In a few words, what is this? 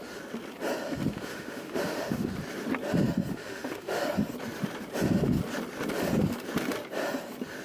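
breathing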